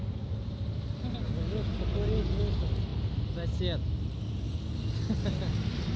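Road traffic passing close by: cars driving past with a steady rumble of engines and tyres, growing louder about one and a half seconds in.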